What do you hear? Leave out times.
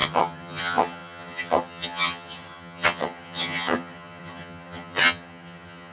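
A metal spoon scrapes and clinks against the sides of a metal kadai while chicken pieces are stirred through thick spinach puree.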